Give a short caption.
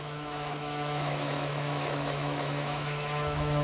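Electric power sander running with a steady hum while sanding fiberglass body filler.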